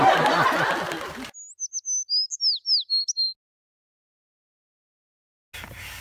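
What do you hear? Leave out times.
A group of men laughing loudly and talking over one another.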